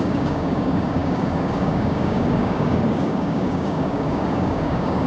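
Steady low rumble of distant vehicle traffic, with no clear break or distinct event.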